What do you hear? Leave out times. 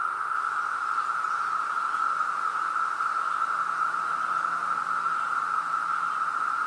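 Chorus of many 17-year periodical cicadas: a steady, even drone of overlapping buzzing with no breaks.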